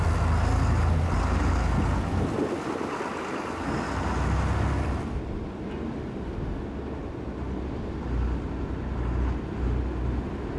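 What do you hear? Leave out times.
Dongfeng dump truck's diesel engine running as the truck drives over a dirt site.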